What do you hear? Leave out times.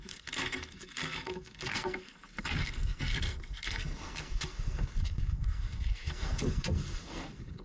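Chisel and knife scraping and cutting into a wooden board: a quick run of scrapes and small clicks.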